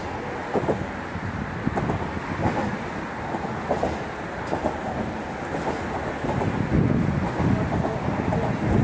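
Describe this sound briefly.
Steady rumble of passing road traffic.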